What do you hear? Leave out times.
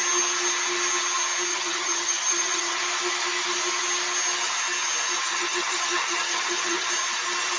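Dremel 3000 rotary tool running at a steady high whine, a fine white abrasive stone grinding feather texture into tupelo wood with a soft hiss.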